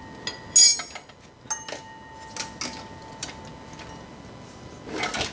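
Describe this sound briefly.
Wrench and metal parts clicking and clanking as a Corvette's power steering rack is unbolted and worked free of the front subframe.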